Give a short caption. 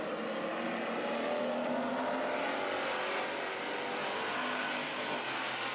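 A pack of street stock race cars running laps together, their engine note rising and falling steadily as they go around the track.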